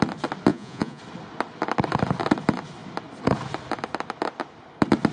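Aerial fireworks display: shells bursting in rapid, irregular volleys of sharp bangs and pops, with a brief lull about four and a half seconds in before another burst.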